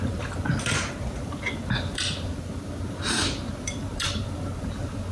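Mostly quiet, with about six faint clicks and taps from a small plastic condiment cup and a fork being handled over a plate. The sharpest comes just after the start, and a slightly longer scrape comes about three seconds in.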